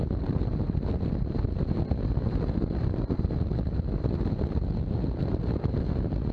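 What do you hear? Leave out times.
Wind buffeting the microphone of a camera on a BMW R1200GS at road speed, with the motorcycle's engine running underneath.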